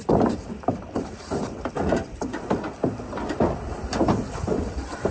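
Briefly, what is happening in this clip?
Dead wild hogs being dropped onto a wooden trailer deck: a series of heavy thuds.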